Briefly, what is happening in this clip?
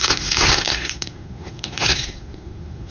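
Small plastic sachets of round diamond-painting drills crinkling and rustling as they are handled, in short irregular bursts.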